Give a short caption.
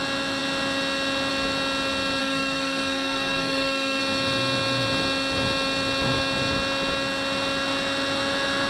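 Hubsan Spyhawk model plane's electric motor and propeller running at a steady pitch, heard from the camera mounted on the plane, over a rush of air.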